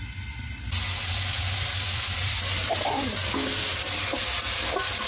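Cubed carrot, beetroot and potato sizzling in hot oil in a metal kadai, the hiss starting suddenly about half a second in as the vegetables hit the oil. A metal ladle stirring them clicks and scrapes against the pan.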